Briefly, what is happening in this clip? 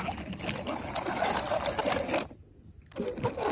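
Wooden toy train cars pushed by hand, their wheels rolling and rumbling over wooden track with clicks at the track joints. The rolling comes in stretches.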